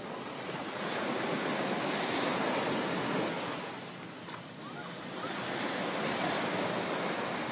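Small sea waves breaking and washing up the sand: a steady surf wash that swells, eases off about halfway through, and builds again.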